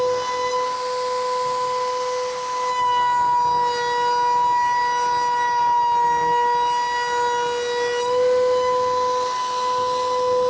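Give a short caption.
Leehyun CNC router spindle running with a steady high-pitched whine while its profile bit cuts a wooden molding.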